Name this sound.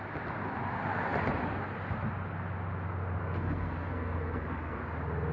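vehicle traffic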